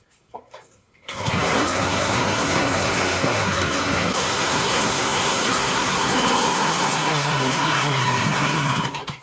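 STIHL SR 450 backpack sprayer's small two-stroke engine running loud and steady. It comes in suddenly about a second in and dies away near the end.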